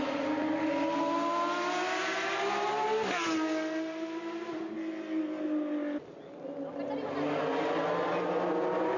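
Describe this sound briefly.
Racing cars at full throttle, one after another, the first a white Lamborghini. Each engine note climbs steadily in pitch and drops sharply at every upshift, many times over.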